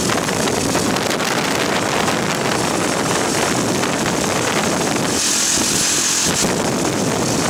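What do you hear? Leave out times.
Wind buffeting the microphone while riding a motorbike at speed, over the steady running of the bike's engine and road noise.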